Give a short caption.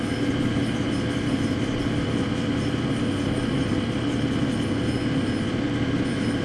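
Cabbing machine's diamond wheel running under a water drip, smoothing the edge of a dichroic glass cabochon held on a dop stick: a steady motor hum with a high grinding hiss.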